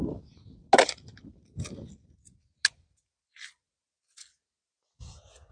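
Oyster shells knocking and cracking as they are prised off the rocks and handled: three sharp knocks about a second apart, then a couple of faint ticks, after a low rumble at the start.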